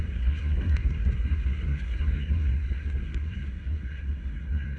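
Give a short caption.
Car driving on wet streets, heard through a GoPro mounted on the bonnet: a steady deep rumble of engine, tyres and wind buffeting the camera, with scattered light ticks of raindrops striking the camera.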